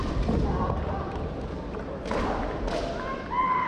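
Kendo fencers clashing: a sharp stamp and shinai strike on the wooden floor at the start, more sharp hits a couple of seconds later, and kiai shouts, ending in one long drawn-out shout.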